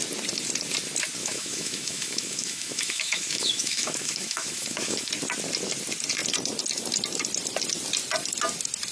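Pork-stuffed bitter melon rings deep-frying in hot oil: a steady sizzle full of sharp pops and crackles, with a few louder pops near the end.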